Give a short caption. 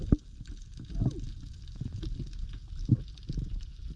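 Underwater sound on a coral reef, heard through the camera: scattered sharp clicks and crackling over a low rumble.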